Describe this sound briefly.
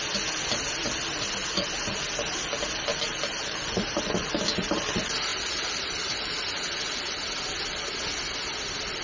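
Steady hiss of water.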